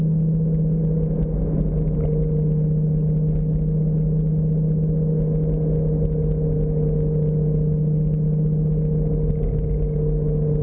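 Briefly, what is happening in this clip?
Lamborghini engine running steadily while cruising, heard from the open-top cabin over a low rumble.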